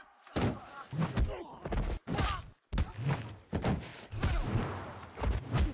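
A rapid run of heavy thuds and impacts from film fight and fall stunts, with brief bits of voice mixed in and several abrupt cuts in the sound.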